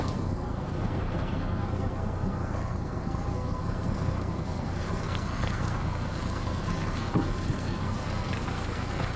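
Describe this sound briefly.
Outboard motor running steadily at trolling speed, with water washing along the hull.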